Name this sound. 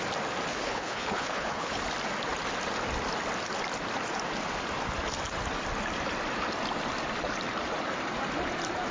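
water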